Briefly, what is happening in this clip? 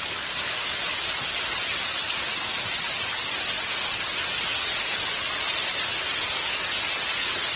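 Small waterfall spilling in thin streams over layered rock ledges: a steady, even splashing hiss of falling water.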